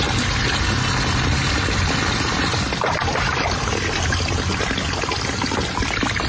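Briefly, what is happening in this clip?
Garden hose spray nozzle running water into a shallow inflatable paddling pool.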